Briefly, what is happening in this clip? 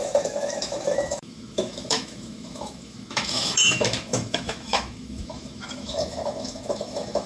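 A metal serving spoon scrapes and clinks against a metal pot and plates as rice is dished out.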